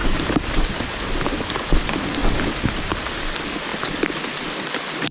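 Steady rain falling, with many sharp drops clicking close by throughout. The sound cuts out briefly just before the end.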